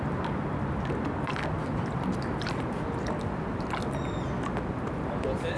Neustadt, Hamburg, Deutschland - Tiny waves, humming of the city
Tiny waves clicking against the hull of a ferryboat